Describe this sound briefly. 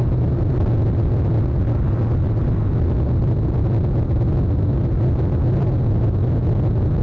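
Steady low rumble, unchanging throughout, with no bird calls.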